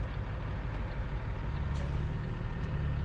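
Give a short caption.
Cummins ISX diesel engine of a 2008 Kenworth W900L, heard from inside the cab while the truck pulls a light load.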